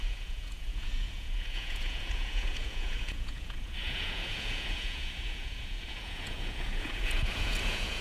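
Wind rumbling on the microphone over the steady wash of surf, with one dull thump about seven seconds in.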